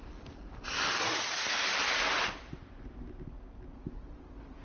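Large firework rocket launching: its motor gives a loud rushing hiss starting about a second in, lasting under two seconds, then falling away as it climbs. The loud bang of its burst begins right at the end.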